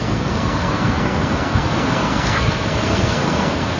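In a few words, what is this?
ocean waves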